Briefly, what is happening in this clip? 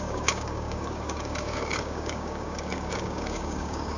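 Model garden-railway locomotive running: the steady whirr of its small electric gearhead motor and bevel-gear drive, with scattered clicks from the wheels on the track.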